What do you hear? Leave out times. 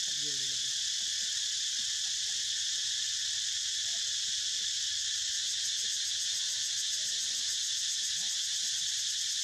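Steady, high-pitched chorus of many insects droning without a break.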